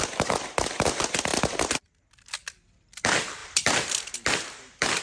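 Rapid gunfire from 9mm submachine guns and pistols on a range: a quick string of shots for about two seconds, a pause of about a second, then more shots with an echoing tail.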